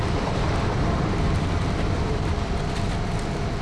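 Steady low rumbling background noise with a faint steady hum, like running machinery or traffic; the flour being poured makes no distinct sound of its own.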